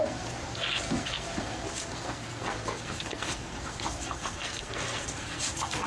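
Hens clucking in short, scattered calls as they are chased, with footsteps and scuffs on concrete.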